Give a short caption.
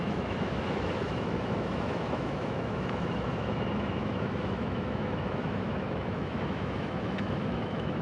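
Steady wind and lapping-water noise.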